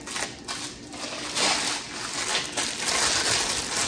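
Clear plastic packaging around wooden spoons crinkling and rustling in irregular bursts as it is handled.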